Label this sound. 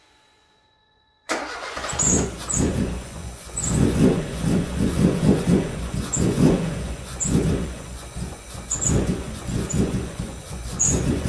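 car engine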